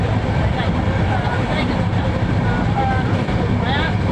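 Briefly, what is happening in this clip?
A passenger train coach running at speed, heard from inside the carriage: a steady rumble of the wheels on the rails with a constant low hum.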